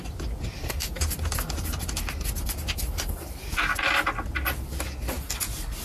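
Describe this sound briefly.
Small metallic clicks and scratches of an Allen key working the bolts that hold a saddle's steel gullet bar, as the bolts are undone and taken out.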